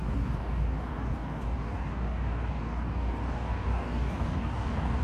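Steady road traffic noise: a continuous rumble and hiss of passing vehicles.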